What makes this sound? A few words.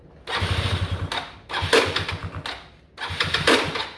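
scooter starter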